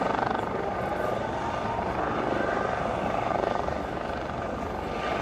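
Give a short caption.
Coast Guard MH-65 Dolphin helicopter flying low, its rotor beating rapidly with a steady high whine over it.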